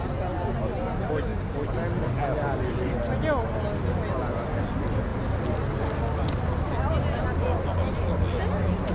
Atmosphere before Demonstration Budapest - Atmosphere before Demonstration
A guy called Ahmed was convicted for ten years because of 'terrorism'. He spoke through a megaphone during refugees crossed the former closed border to Hungary and threw three objects, but it is unclear if he hit someone. Named after the village 'Racoszi' the eleven imprisoned refugees are supported by a campaign of the group MIGSZOL. Recorded with a Tascam DR-100